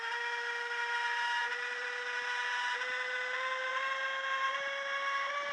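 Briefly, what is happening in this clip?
ESU LokSound 5 sound decoder in a Roco model of a DB Class 185 electric locomotive, playing the traction inverter whine through its upgraded speaker as the locomotive accelerates. Several tones rise together in small steps.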